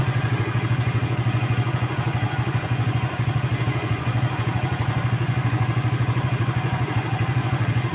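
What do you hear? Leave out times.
Motorcycle engine idling steadily, a low even putter with no change in speed.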